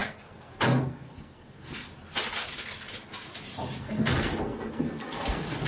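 Elevator's sliding doors and car clunking, with a sharp knock about half a second in and several further clunks.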